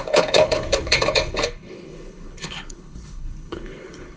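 Hand screwdriver turning a screw into the sheet-metal housing of a bathroom fan heater: a quick run of small metallic clicks and scrapes for about the first second and a half, then a few scattered clicks.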